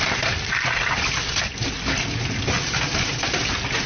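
Tap water running into a stainless steel sink while halaan clams are washed by hand, their shells clicking against each other and the steel a few times.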